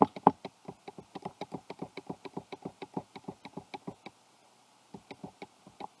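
Rapid, even clicking, about eight clicks a second, from scrolling down through a document on a computer. It stops about four seconds in, and a few more clicks follow near the end.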